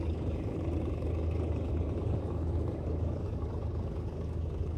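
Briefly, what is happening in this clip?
Steady low rumble of a moving military vehicle's engine and road noise, heard from the vehicle as it drives along the road.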